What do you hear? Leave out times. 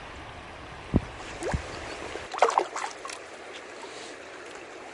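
River water flowing steadily.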